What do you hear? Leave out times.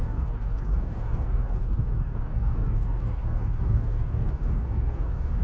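Steady low rumble of a car's engine and tyres on the road, heard from inside the moving car.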